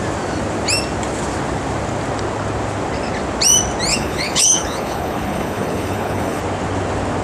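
Rainbow lorikeets calling in short, shrill notes: one about half a second in, a cluster of louder ones in the middle, and another near the end.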